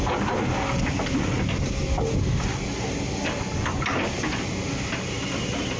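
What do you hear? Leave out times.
Kobelco hydraulic excavator's diesel engine running steadily while the bucket scrapes and knocks against broken rock.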